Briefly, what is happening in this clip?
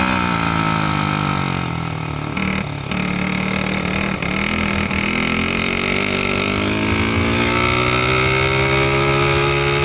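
Dirt kart engine heard on board at racing speed, its pitch climbing as the kart accelerates and dropping sharply when it lifts off, several times over.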